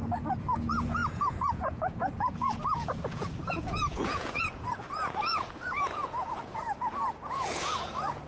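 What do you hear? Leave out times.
A litter of young labradoodle puppies whimpering and yipping, many short high cries overlapping, with a few sharp knocks in between.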